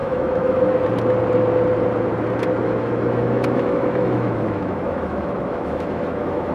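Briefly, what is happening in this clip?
Cabin noise of a car being driven: a steady hum of engine and road noise.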